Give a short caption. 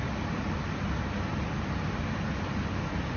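Steady cabin noise of an airliner in cruise flight: an even low rumble with a rushing hiss above it.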